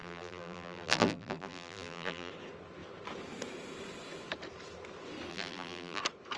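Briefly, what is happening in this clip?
Several sharp clicks and knocks as a gloved hand handles the wiring and battery clamps under a truck's hood, over a steady rushing noise.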